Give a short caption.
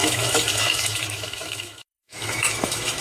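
Crinkle-cut fries frying gently in oil on low heat in an aluminium pot, a steady fizzing with a few sharp clicks of a metal spoon against the pot.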